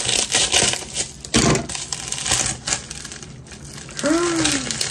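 Plastic mailer packaging crinkling and rustling as it is torn open by hand, with one sharp rip about one and a half seconds in. A short hummed voice sound near the end.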